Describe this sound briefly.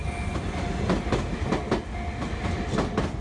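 Japanese level-crossing warning bell ringing steadily while a Sotetsu electric commuter train passes close over the crossing.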